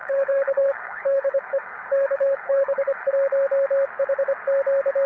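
Morse code: a single mid-pitched tone keyed in short and long elements, over steady radio static, as a CW signal sounds through an amateur radio receiver.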